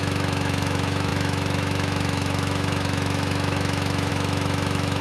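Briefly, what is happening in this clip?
Walk-behind lawn mower's small single-cylinder engine, pull-started.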